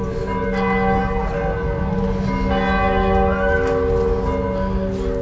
Berlin, Reuterplatz, church bells - berlin, reuterplatz, church bells
Standing at a children playground on a winter sunday at noon. The sounds of church bells - first from the Christophorus church nearby then followed by Nicodemus church in the distance. In the background the sounds of children playing and the city traffic.
soundmap d - social ambiences and topographic field recordings
Berlin, Germany, December 2011